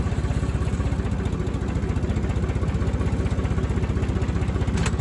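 Diesel tractor engine idling steadily, with an even, rapid beat. A light click sounds near the end.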